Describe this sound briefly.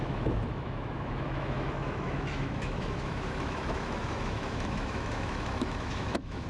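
A diesel truck engine idling steadily close by.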